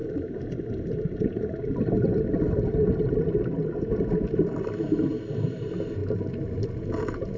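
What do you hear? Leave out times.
Underwater sound during a scuba dive: a steady, dense low rush of water and bubbles.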